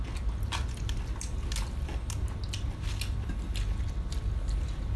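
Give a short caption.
Close-up eating sounds: people chewing and biting into leafy wraps and raw vegetables, with many scattered short crunches and wet mouth clicks over a steady low hum.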